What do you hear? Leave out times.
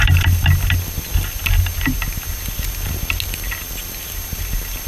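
Dark-eyed junco at a hopper feeder close to the microphone, pecking at seed and shuffling on the metal tray.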